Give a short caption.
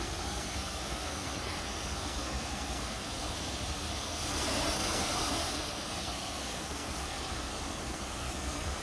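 Large fountain's jets and water curtain splashing and cascading, a steady rushing of water.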